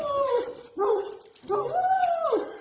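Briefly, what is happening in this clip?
A very large dog giving a run of about five short, pitched barking-howl calls, each bending up and down in pitch.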